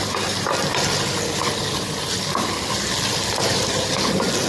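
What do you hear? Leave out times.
Wooden spatula stirring diced vegetables and tomato puree in a small non-stick pan on a gas burner: scattered clicks and scrapes of the spatula against the pan over a steady light sizzle of the frying vegetables.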